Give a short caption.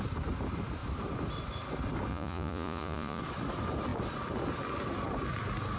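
Road traffic noise while moving along a city road, with wind buffeting the microphone and a low, steady rumble of motorcycle and vehicle engines.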